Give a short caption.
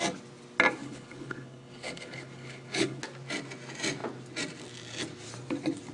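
A No. 11 U-shaped hand gouge cutting into wood: about a dozen short, quiet scraping cuts, irregularly spaced. The cuts go back over a carved circle's outline to deepen it.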